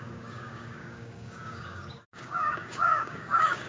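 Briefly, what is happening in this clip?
Crows cawing.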